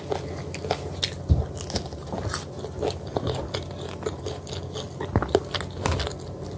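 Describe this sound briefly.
Person eating pizza close to the microphone: crunchy bites into the crust and steady chewing with small wet mouth clicks.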